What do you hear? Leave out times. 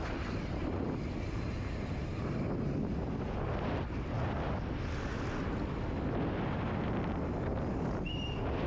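Wind rushing over an action camera's microphone as a downhill mountain bike goes fast over dirt, with the tyres and bike rattling over the ground.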